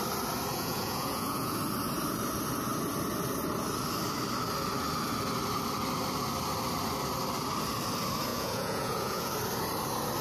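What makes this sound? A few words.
roar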